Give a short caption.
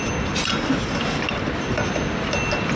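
Metal parts of a tiller's oil-bath air filter being handled and taken apart: scattered clinks and knocks, some ringing briefly.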